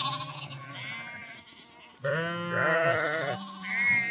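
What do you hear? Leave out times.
A flock of sheep and goats bleating, many quavering calls overlapping one after another with hardly a pause.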